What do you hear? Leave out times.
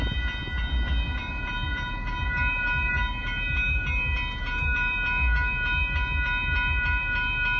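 Grade-crossing warning bell ringing in a steady, fast repeating pulse while the tail of a long intermodal freight train rumbles past.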